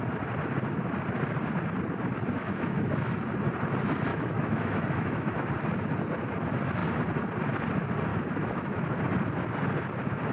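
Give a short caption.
Wind buffeting the microphone on the deck of a moving car ferry, over a steady low rumble from the ferry and sea water washing past.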